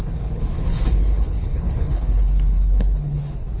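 Steady low rumble of engine and tyres heard from inside a Jeep Cherokee XJ's cabin as it drives on a snow-covered road, with a few faint ticks about halfway through.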